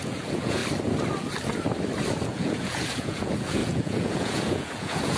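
Wind buffeting the microphone over the wash of shallow surf, with feet splashing through ankle-deep sea water at an even walking pace.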